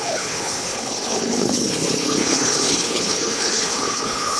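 A line of motorcycles riding past one after another at low road speed, their engines running steadily. One machine passes close about two seconds in.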